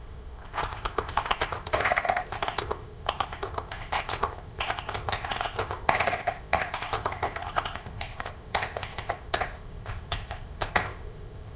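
Typing on a computer keyboard: uneven flurries of key clicks with short pauses between them, ending with one sharper keystroke near the end.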